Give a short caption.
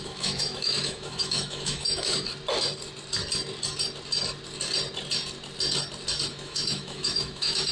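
Old hand-cranked sewing machine stitching cloth.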